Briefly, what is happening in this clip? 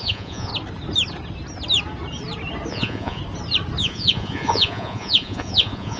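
Several ducklings peeping continuously.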